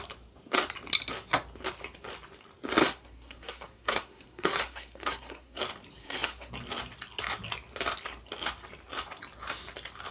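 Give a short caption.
Close-miked chewing and crunching of food: crisp crackling bites of kimchi and mouthfuls of dumpling rice-cake soup, with spoon clinks against the bowl.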